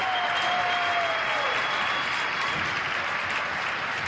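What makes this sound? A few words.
crowd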